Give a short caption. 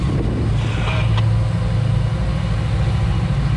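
Norfolk Southern diesel locomotives' engines running as the units roll past, a loud low pulsing drone.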